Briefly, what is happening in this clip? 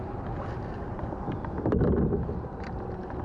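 Steady light wind noise on the microphone and water around a kayak.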